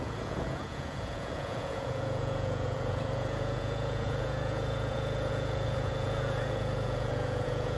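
ATV engine running steadily as it rides along a gravel track, its low drone getting stronger about one and a half seconds in.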